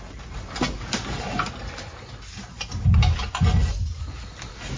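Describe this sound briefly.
Intermittent knocks, clicks and clanks of a cast intake manifold being worked loose and lifted out of a diesel engine bay, hard parts bumping against the engine and wiring.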